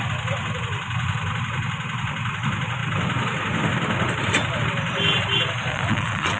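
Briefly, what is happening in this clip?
A bus engine idling steadily, with people talking in the background.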